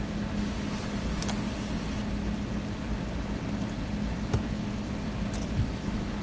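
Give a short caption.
Steady low mechanical hum of a kitchen appliance, with a faint held tone, and a few faint clicks scattered through it.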